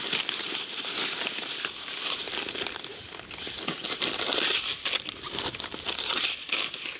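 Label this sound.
backpack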